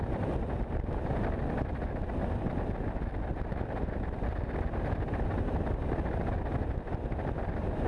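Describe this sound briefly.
Bass boat's outboard motor running at high speed, with wind buffeting the microphone.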